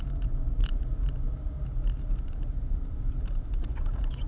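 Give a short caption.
Car driving on snowy, rutted streets, heard from inside the cabin: a steady low rumble of engine and road noise, with the engine note drifting slowly up and down as speed changes. Scattered sharp knocks and rattles, as from bumps in the rutted snow, are also heard.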